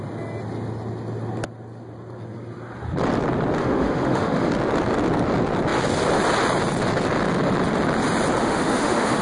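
Moving car at freeway speed: road noise with a steady low engine hum. About three seconds in, a loud rush of wind buffeting the microphone takes over, as from an open car window, and it cuts off abruptly near the end.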